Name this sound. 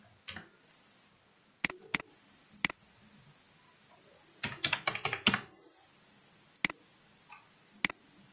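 computer keyboard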